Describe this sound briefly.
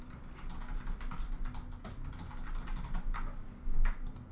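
Typing and clicking on a computer keyboard in irregular runs of clicks.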